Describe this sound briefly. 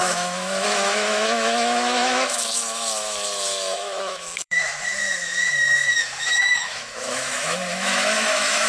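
Rally cars driving past one after another, three in turn. Each engine revs hard and drops through gear changes, its pitch rising and falling repeatedly.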